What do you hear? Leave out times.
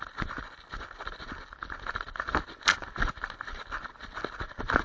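Irregular knocks, jolts and rustling from a camera strapped to a running German Shepherd: its footfalls jar the mount, and dry brush scrapes past the camera housing.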